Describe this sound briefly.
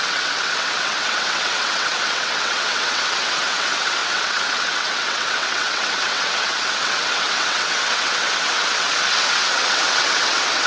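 Zenair 701 light aircraft in cruise flight: steady engine and propeller drone mixed with rushing airflow, with a steady high whine on top.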